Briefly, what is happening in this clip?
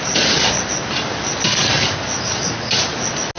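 Insects trilling in steady high tones.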